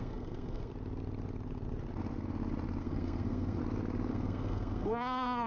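Suzuki V-Strom motorcycle engine running steadily under way on a climb, with wind rushing over the bike-mounted camera's microphone. A drawn-out exclamation in a person's voice starts near the end.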